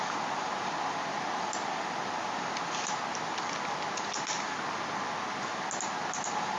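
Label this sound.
computer keyboard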